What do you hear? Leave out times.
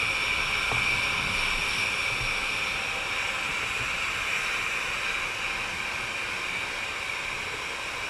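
Handheld hair dryer blowing on a wet dog's coat.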